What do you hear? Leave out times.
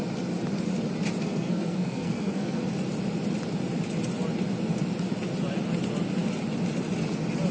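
Steady cabin noise of an airliner in flight: engine and airflow noise inside the cabin, heaviest in the low range.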